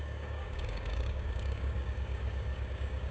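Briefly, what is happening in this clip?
Custom triple-engine Farmall tractor, built from three Model A Farmalls with their four-cylinder gasoline engines, running as it drives.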